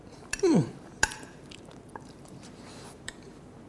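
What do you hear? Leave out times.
A man tasting food with his mouth full.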